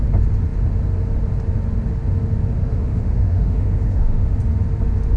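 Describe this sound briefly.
Cabin noise of an Airbus A320neo taxiing: a steady low rumble of the engines and rolling gear.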